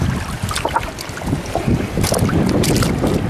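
Wind rumbling on the microphone over shallow seawater sloshing, with a few sharp splashes.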